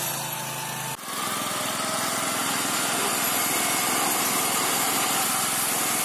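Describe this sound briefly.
Engine of a Neva walk-behind tractor running steadily under load, driving a Zarya rotary mower whose discs cut through tall, dense grass.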